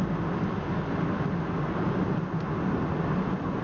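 A car travelling on a city road, heard from inside: a steady low engine drone over road noise.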